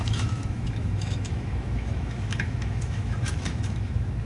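Soft scattered clicks and rustles of plastic ink tubing being handled and fed through a printer's frame, over a steady low hum.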